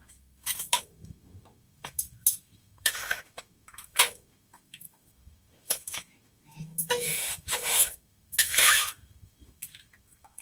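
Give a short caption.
A metal utensil scraping and clattering against a wok in a series of short, irregular strokes, as cooked chicken is scooped out.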